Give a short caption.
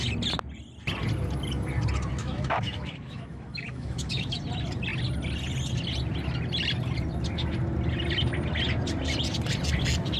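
Many small caged birds, budgerigars and finches among them, chirping and twittering rapidly and without pause over a low steady background rumble.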